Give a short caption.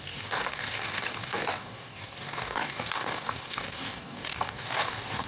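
Dry cement block crumbling between the hands in irregular gritty crunches, the powder pattering onto a plastic colander.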